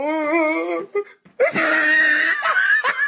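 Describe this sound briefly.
Laughter: first a drawn-out voice wavering in pitch.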